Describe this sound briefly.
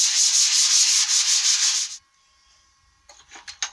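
120-grit abrasive on a hand sanding pad rubbing back and forth over a moisture-resistant MDF panel.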